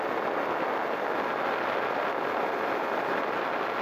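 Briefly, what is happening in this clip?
Skywalker v6 FPV plane's 910kv brushless electric motor and propeller running at a steady cruise, heard through the onboard camera's microphone as a loud, even rush of airflow with a faint steady motor whine.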